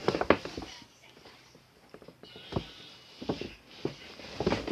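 Scattered soft knocks and rustles of someone moving and handling things close to the phone's microphone, with quiet gaps between.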